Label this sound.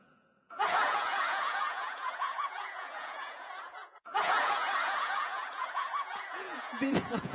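laughter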